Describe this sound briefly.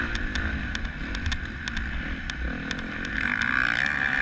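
Motocross bike engine heard from an onboard camera, revving up and falling back again and again as the rider accelerates, shifts and brakes around the dirt track, with wind buffeting the microphone.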